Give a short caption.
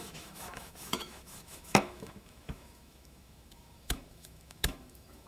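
Knife blade striking and chopping into a durian's spiky husk being peeled by hand.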